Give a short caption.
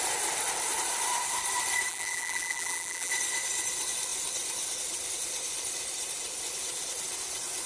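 Log band sawmill running and cutting through a large wooden slab: a steady high hiss of the blade in the wood over the machine's hum.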